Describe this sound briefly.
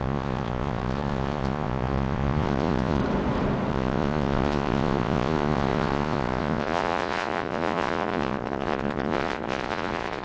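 Hurricane wind and rain battering a moving car, heard from inside the cabin over the engine's steady hum.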